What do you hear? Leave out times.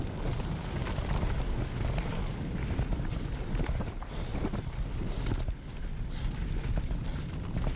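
A downhill mountain bike ridden fast over rough trail: wind rumbling steadily over the camera microphone, with a continuous clatter of small knocks and rattles from the bike and tyres on the ground.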